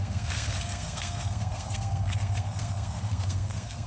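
Tall dry grass rustling and crackling as it is walked through, with irregular crackles over a steady low rumble.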